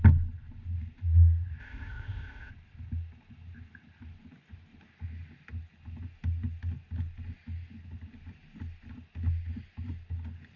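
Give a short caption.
Low, uneven rumble on the microphone, with small clicks and knocks as a plastic oil bottle and its brass hose fittings are handled.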